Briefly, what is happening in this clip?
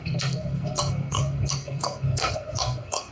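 Close-up chewing and wet mouth sounds of someone eating rice and fish by hand.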